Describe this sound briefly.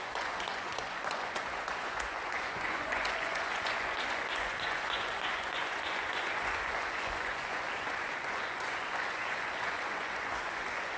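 Audience applauding steadily.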